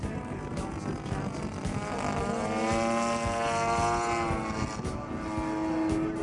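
DLE-55 single-cylinder two-stroke gas engine of a 27% scale RC Yak-54 in flight, still in its break-in period. The engine note climbs and then drops back, loudest about two and a half to three and a half seconds in, and holds steady near the end.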